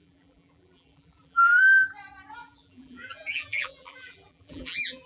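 Indian ringneck parrots calling: a loud clear whistled note about one and a half seconds in, then a cluster of short chirps and a sharp squawk near the end.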